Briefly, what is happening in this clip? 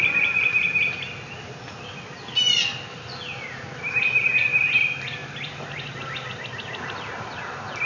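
Backyard hens and wild birds, crows among them, calling in alarm at a bobcat near the chicken run.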